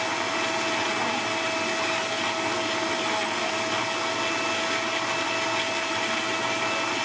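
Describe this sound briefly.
Khaluck electric blender running steadily, its motor whining as it blends rambutan juice.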